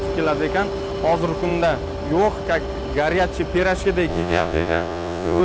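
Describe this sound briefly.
A man speaking, over a steady hum and low rumble.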